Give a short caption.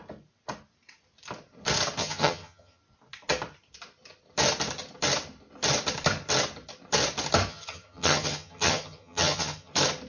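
Brunsviga pinwheel mechanical calculator being worked by hand.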